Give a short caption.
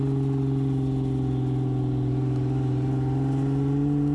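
Toyota Soarer's single-turbo 2JZ straight-six pulling steadily under way.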